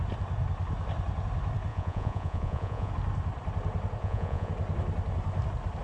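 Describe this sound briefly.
A vehicle engine running steadily at low revs as the rig rolls along a dirt trail behind a dog team, with a few scattered knocks and clatter from the rig.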